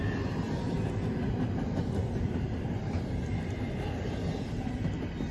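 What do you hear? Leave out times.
Double-stack intermodal container train's well cars rolling past on a curve: a steady heavy rumble and wheel clatter, with short faint wheel squeals now and then.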